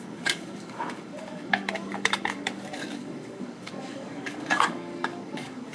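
Metal utensils clinking and scraping against a stainless steel mixing bowl as dried-apricot puree is scraped into it: a few sharp clinks, with a quick cluster of them around the middle.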